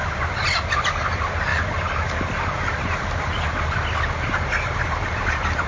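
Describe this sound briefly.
Dense, steady chatter of a large house of about 20,000 33-day-old broiler chickens, many overlapping peeps and clucks, over a steady low hum of ventilation fans.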